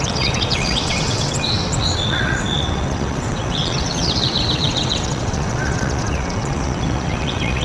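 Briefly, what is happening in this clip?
Outdoor wetland ambience.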